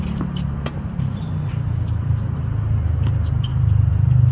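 Tennis rally on an outdoor hard court: scattered sharp knocks of the ball off rackets and the court, with a brief shoe squeak about three and a half seconds in, over a steady low rumble.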